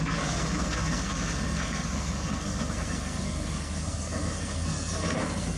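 Diesel engine of a loaded dump truck running steadily as it pulls away slowly on a gravel road. A few knocks come through near the start and again about five seconds in.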